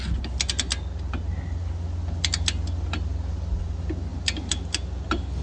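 A loud click at the very start as a click-type torque wrench snaps over on the golf cart transaxle's fill plug, reaching its set torque of 21 foot-pounds. It is followed by lighter metallic clicks in small groups of three or four as the wrench's ratchet and socket are worked off the plug and handled, over a steady low hum.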